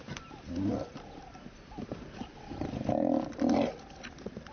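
Young lions growling as they attack a hippopotamus, with three loud growls: one about a second in and two close together just after three seconds in.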